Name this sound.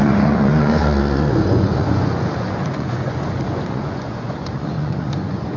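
engine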